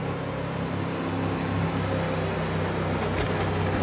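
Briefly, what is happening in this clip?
Jet boat's engine and water jet running at speed as the boat approaches and passes, growing steadily louder with a rushing spray noise.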